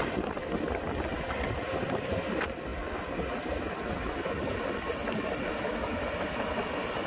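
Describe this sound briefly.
Diesel engine of a Shantui DH17 crawler bulldozer running under load as it pushes soil, with the clanking of its steel tracks.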